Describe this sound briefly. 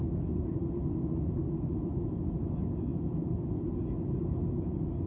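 Steady in-flight cabin noise of a Boeing 737-800 heard from a window seat over the wing: airflow and CFM56 engine sound as an even low rumble, with a faint steady tone.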